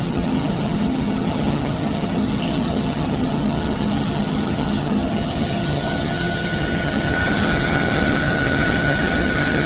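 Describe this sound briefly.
Bench-top spot laser welder's internal water cooler running: a steady mechanical hum with several held tones.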